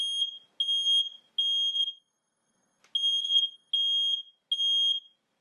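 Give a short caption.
Smoke alarm set off by e-cigarette vapour, sounding loud, high-pitched beeps in groups of three with a short pause between groups.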